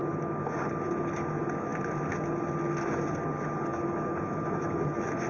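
Airbus A320's jet engines running with a steady whine at taxi power, heard inside the cabin as the airliner rolls along the taxiway, with a few faint clicks of cabin rattles.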